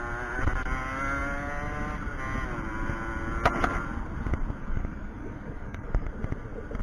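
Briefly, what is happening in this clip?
Single-cylinder 50 cc two-stroke engine of a 1992 Aprilia Classic 50 Custom moped revving up as the bike pulls away and accelerates, its pitch climbing, dropping back and climbing again with the gear changes.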